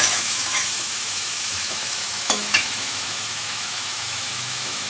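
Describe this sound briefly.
Prawns and spice paste sizzling in a wok as a steel spatula stirs them, with sharp scrapes and clicks of the spatula against the pan. A little water has just gone in to cook down the masala.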